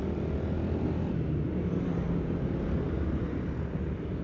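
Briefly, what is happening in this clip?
Steady drone of a Honda PCX 160 scooter riding in slow traffic among many other motorcycles, with engine and road noise blended together.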